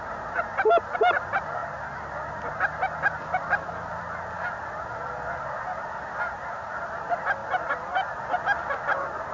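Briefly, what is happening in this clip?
Flock of geese honking, short calls coming in irregular bunches over a steady background noise.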